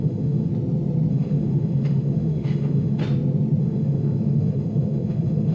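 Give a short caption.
Steady low hum of a kitchen range-hood exhaust fan running.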